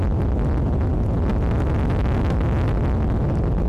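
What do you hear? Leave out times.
Strong wind buffeting an outdoor nest-camera microphone.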